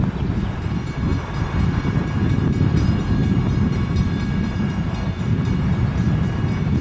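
Long Island Rail Road diesel locomotive approaching with its train, a steady low rumble mixed with wind buffeting the microphone.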